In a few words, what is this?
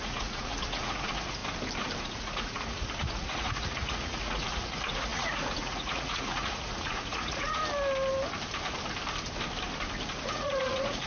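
cat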